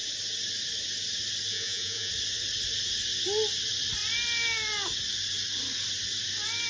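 Orange-and-white cat meowing three times: a short call about three seconds in, then two longer meows, each dropping in pitch at the end. It is a hungry cat asking for food. A steady hiss runs underneath.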